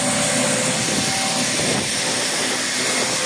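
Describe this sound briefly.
Walinga 7816D Ultra-Vac grain vacuum running under load, its positive displacement blower conveying corn.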